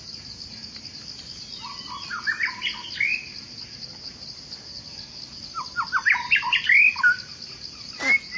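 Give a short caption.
Repeated bursts of bird chirps and short sweeping calls over a steady high-pitched insect drone.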